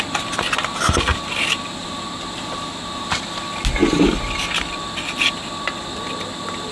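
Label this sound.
radio chassis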